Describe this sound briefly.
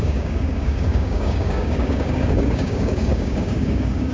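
Freight cars of a mixed freight train rolling past: a steady, loud low rumble of steel wheels on the rails.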